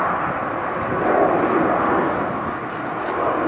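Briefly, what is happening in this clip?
Boeing 767 twin-engine jet airliner climbing out after takeoff: a steady rushing jet-engine noise with slow swells in loudness.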